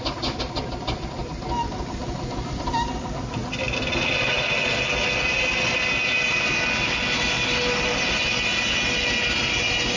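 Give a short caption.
Steam traction engine driving a belt-driven saw bench, its exhaust beating steadily.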